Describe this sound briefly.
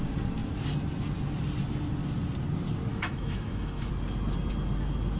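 City bus driving, heard inside the passenger cabin: a steady low engine and road rumble.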